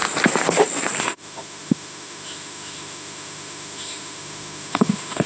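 Insects droning at a steady high pitch, which cuts off about a second in. After that, faint outdoor ambience with a few soft bird chirps and scattered short scuffs and clicks, loudest near the end.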